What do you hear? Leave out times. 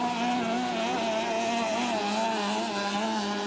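Racing three-point hydroplane's engine running flat out, a loud steady high engine note that wavers up and down in pitch.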